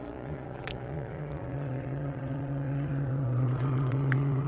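A steady low machine hum with evenly spaced overtones, growing gradually louder.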